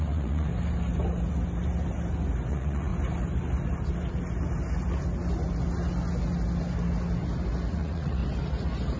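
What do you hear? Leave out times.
The Toremar ferry Liburna's diesel engines run with a steady low drone as the ship moves slowly alongside close by, over the wash of water churning along its hull.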